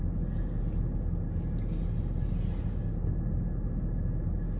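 Steady low rumble of a car's engine idling, heard from inside the cabin, with a faint steady high tone over it.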